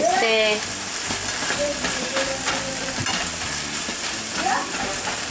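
Chopped onion and tomato sizzling in a nonstick frying pan while a plastic spoon stirs and presses them, with a few short scrapes against the pan. A brief vocal sound just after the start.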